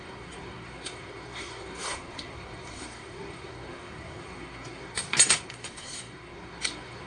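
Metal spoon clinking and scraping against a ceramic rice bowl while eating, with a short burst of louder clattering about five and a half seconds in.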